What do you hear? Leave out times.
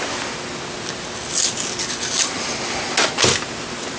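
Unboxing noise: cardboard packaging and plastic wrap crinkling and rustling, with irregular clicks and knocks of hard plastic Nerf blaster parts being taken out and handled.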